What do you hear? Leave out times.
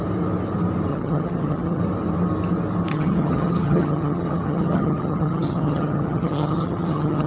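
A ship's deck crane's machinery runs with a loud, steady low drone, with whines that glide up and down as it works.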